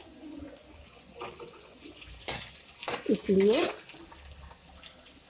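Metal spoon scraping and knocking against a steel kadhai while stirring onions frying in oil, a few sharp strokes about two and a half to three seconds in.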